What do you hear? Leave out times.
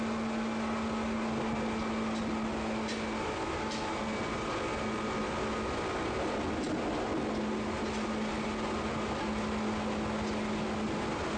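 Running sound inside a Seibu 2000 series field-chopper-controlled electric train's motor car at a steady speed. A steady low hum sits over the rumble of wheels on rail, with a few faint clicks.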